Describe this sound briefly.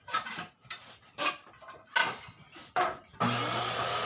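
A string of about nine short, rough scraping noises.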